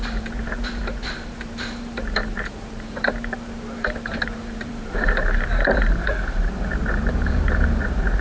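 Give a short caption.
City bus driving, its engine and road noise heard from the driver's seat.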